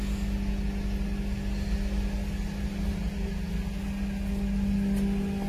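Steady mechanical hum at one constant pitch over a low rumble, growing slightly louder near the end.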